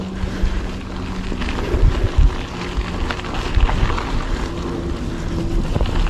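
Yeti SB150 full-suspension mountain bike ridden along a dirt singletrack: steady tyre and trail noise with rattles, and a few hard knocks from bumps about two and four seconds in. Wind rushes over the microphone.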